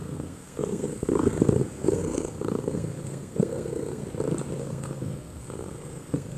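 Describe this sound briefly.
A cat purring.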